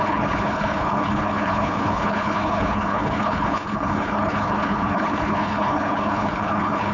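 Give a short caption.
Metal lathe running under power feed, taking a light skimming cut on home-cast aluminium round stock: a steady hum and whine from the motor and gearing over the hiss of the cut.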